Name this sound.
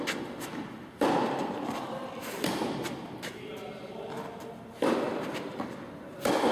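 tennis ball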